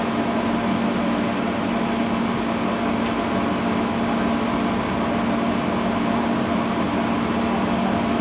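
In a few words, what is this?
locomotive engine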